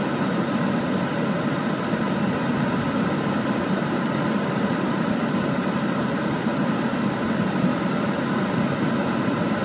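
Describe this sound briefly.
Steady road and engine noise from inside a moving car's cabin, an even rushing drone with no change in level.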